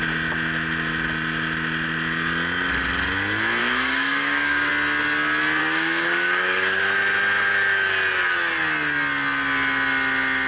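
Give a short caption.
Ultralight aerotrike engine and propeller running at low power during the landing rollout, with wind rushing past the microphone.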